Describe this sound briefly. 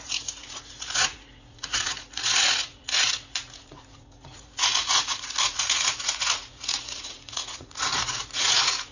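Butter knife sawing through a block of styrofoam.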